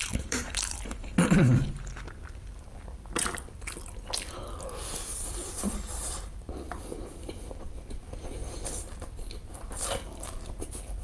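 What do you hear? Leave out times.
A person eating close to the microphone: biting, crunching and chewing fried food in a run of short, uneven crunches and clicks.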